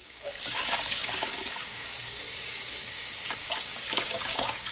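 Kitchen faucet running in a steady stream onto button mushrooms in a plastic tub held under it, water splashing into a stainless steel sink. Small irregular knocks and rustles come from hands rubbing the mushrooms clean.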